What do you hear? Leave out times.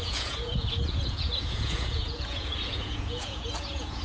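Birds calling outdoors, a string of short repeated calls with a few higher chirps, over a steady low rumble.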